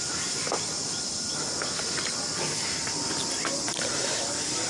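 Steady high-pitched chirring of insects, with a few short sharp clicks scattered through it.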